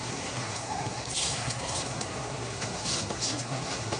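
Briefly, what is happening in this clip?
Seasoned cooking liquid bubbling in a pot as dry basmati rice is added.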